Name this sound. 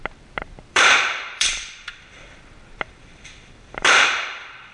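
pistol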